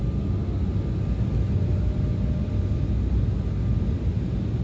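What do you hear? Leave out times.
Steady cabin noise of an Embraer 175 airliner on approach with its flaps extended: a constant low rush from the engines and the airflow, with a faint steady whine that rises slightly in pitch in the later part.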